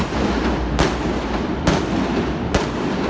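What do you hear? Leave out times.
Indoor fireworks set off under a domed stadium roof.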